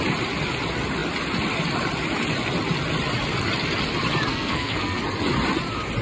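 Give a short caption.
River rapids rushing and churning around an inflatable kayak: a steady, loud wash of white water close to the microphone.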